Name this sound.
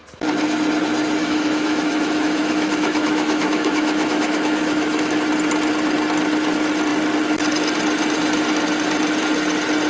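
lathe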